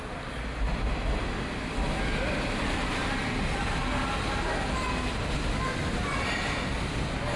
Yilan Station, Taiwan - In the station hall
In the station hall, Japanese tourists sound, Stations broadcast audio messages, Train traveling through the platform, Binaural recordings, Zoom H4n+ Soundman OKM II